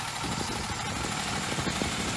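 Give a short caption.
A Freightliner M2's 6.7L Cummins inline-six diesel running at a steady idle.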